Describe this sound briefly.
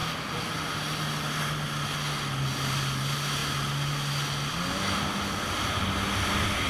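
Personal watercraft engine running under throttle while it speeds across the water.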